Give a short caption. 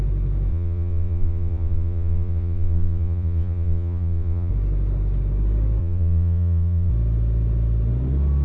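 Peugeot 207 R3 rally car engine heard from inside the cockpit: a steady note while the car waits at the stage start.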